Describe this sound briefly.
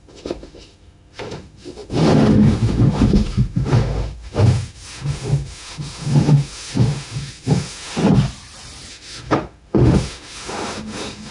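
Paper towel rubbing linseed oil into a new wooden axe handle: irregular wiping strokes along the wood. A few sharp knocks stand out.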